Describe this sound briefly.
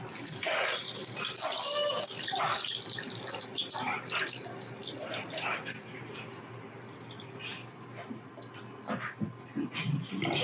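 Eggplant slices frying in hot oil in a stainless steel pot, sizzling and crackling. The slices are lifted out with a slotted spatula and a wooden spoon.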